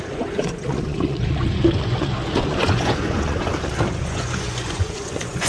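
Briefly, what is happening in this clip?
Boat at sea: a steady low rumble with wind buffeting the microphone and water sloshing around the stern, with a few light knocks.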